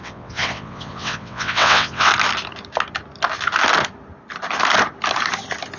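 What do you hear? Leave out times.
Graphics card packaging crinkling and rustling as the card is unwrapped and lifted out of its box.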